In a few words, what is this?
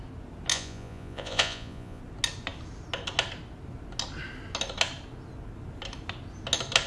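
bicycle pedal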